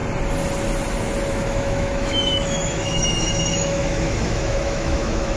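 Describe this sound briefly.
MTR Kwun Tong line C-train moving along the platform, with a steady hum from the train throughout.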